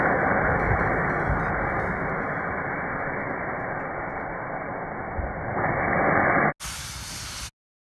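Coconut milk with fish and vegetables bubbling and sizzling in a cast-iron pot over a wood fire: a steady hiss. It cuts off about six and a half seconds in, a second of brighter hiss follows, then complete silence.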